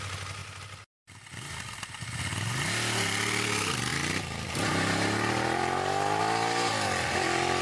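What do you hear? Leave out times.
Ducati sportbike's V-twin engine running through its twin underseat exhaust, idling steadily and revved in blips.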